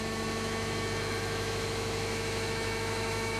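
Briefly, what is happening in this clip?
Forklift running with a steady engine and hydraulic hum while its Cascade split-arm paper-roll clamp is worked.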